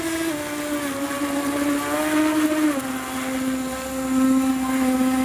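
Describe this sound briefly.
Electric motor and water-jet drive of a toy-grade NQD RC jet ski converted to jet propulsion, whining steadily at speed.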